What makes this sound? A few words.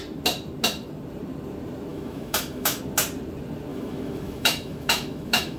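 hammer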